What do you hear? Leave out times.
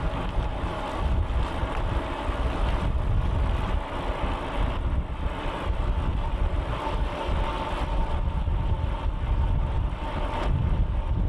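Wind rushing over the microphone and tyres on asphalt as an e-bike climbs a hill, with a faint steady whine from its Bafang 500 W geared hub motor under load.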